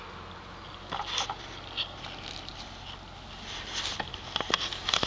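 Bean leaves rustling and brushing against the camera as it is pushed through the plants, in short bursts, with a few sharp clicks near the end.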